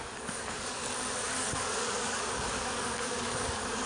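Steady buzzing hum of a crowded honeybee colony, with many bees flying and bearding on the outside of the open hive box.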